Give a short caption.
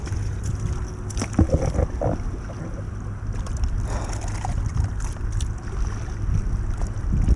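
Wind rumbling on the microphone of a body-worn camera, with scattered clicks and rustles of clothing and gear rubbing against it.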